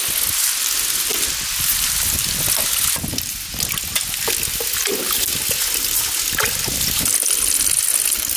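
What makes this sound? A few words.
water splash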